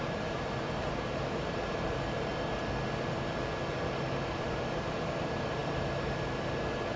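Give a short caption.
Cessna Caravan's Pratt & Whitney PT6A turboprop engine and propeller running steadily, heard inside the cockpit: a constant drone with a steady high whine over it.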